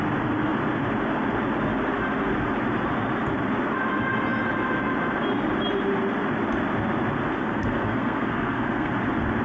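Steady background hiss and room noise picked up by a phone's microphone, with a few faint short tones about four to six seconds in.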